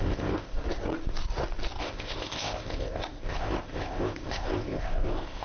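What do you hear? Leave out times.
Crushed ice bitten and chewed by the mouthful: a dense, continuous run of crisp crunches and crackles.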